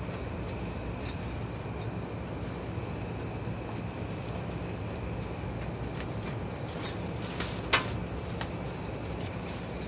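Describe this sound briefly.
Crickets chirring in a steady, high-pitched chorus, with scattered sharp clicks and taps.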